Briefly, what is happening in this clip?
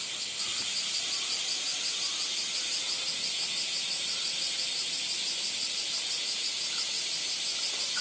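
Steady, high, pulsing drone of a summer cicada chorus.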